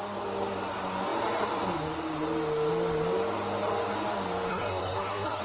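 Upright vacuum cleaner running steadily with a high whine, its motor note dipping briefly twice as it is pushed across the floor.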